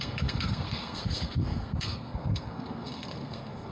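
Irregular low thumping rumble on the microphone, with a single sharp click about two seconds in.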